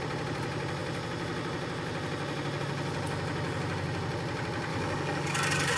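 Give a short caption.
Electric jigsaw cutting balsa wood, running steadily with a strong mid-pitched hum.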